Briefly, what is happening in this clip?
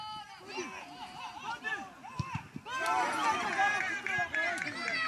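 Players and spectators shouting at a football match.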